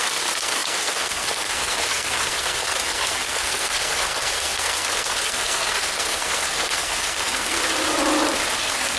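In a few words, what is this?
rain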